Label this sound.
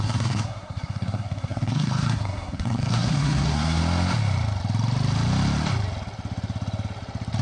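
motorcycle engine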